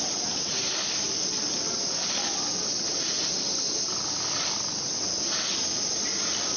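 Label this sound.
insects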